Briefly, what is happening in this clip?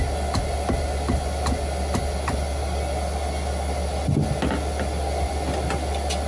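Scattered knocks and clicks from hands working on a Universal Atomic 4 four-cylinder marine engine with its head off, turning it over by hand at the pulley.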